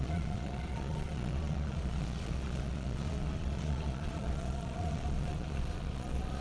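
Sanki Railway Hokusei Line 270-series narrow-gauge electric train running, heard from inside the car: a steady, loud rumble of wheels and running gear, with a faint whine that climbs gently in pitch in the second half.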